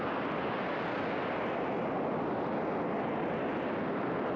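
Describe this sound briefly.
Loud, steady jet noise of a hovering Harrier's Rolls-Royce Pegasus vectored-thrust engine, swelling and easing slightly.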